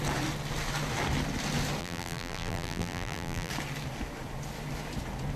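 Rustling swishes of a heavy embroidered saree being unfolded and spread out by hand, several swishes in the first half, over a steady low hum.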